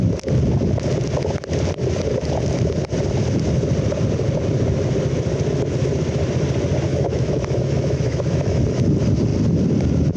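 Typhoon wind buffeting the microphone in a loud, steady rumble, with rain and a few brief knocks of handling.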